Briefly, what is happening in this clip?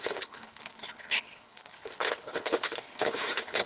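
Clear plastic shrink-wrap crinkling as it is peeled off a vinyl LP sleeve by hand.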